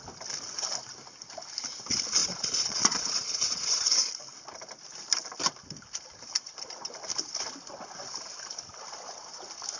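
Water slapping and splashing against the hull of a small outrigger boat, with uneven knocks and wind on the microphone; the hiss is strongest between about one and a half and four and a half seconds in.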